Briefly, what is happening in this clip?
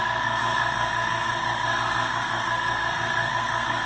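Harbor Freight Fortress 2-gallon ultra-quiet air compressor running steadily, with a fast, even pulsing under a steady whine.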